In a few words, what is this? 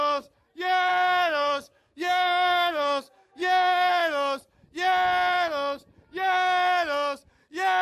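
chanting fan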